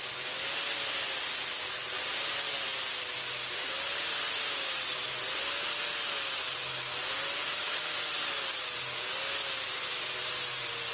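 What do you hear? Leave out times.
Angle grinder grinding a weld bead down on steel plate, its motor whine dipping and recovering again and again as the disc is pressed into the metal.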